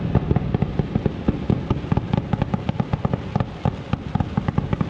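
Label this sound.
fireworks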